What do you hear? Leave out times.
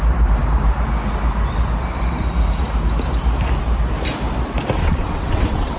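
Woodland birds singing short high trills and chirps now and then, over a steady low rumble and hiss of outdoor ambience.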